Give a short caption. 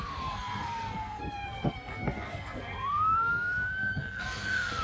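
An emergency siren wailing in slow sweeps.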